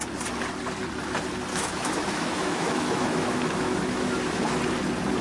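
An engine idling, a steady low drone that holds one pitch.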